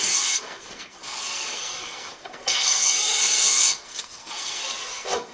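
Metal jack plane cutting shavings from the edge of a wooden board, each stroke a rush of noise about a second long. Three louder strokes come about three seconds apart, with quieter ones between. The blade has just been sharpened and advanced a little to take a cut.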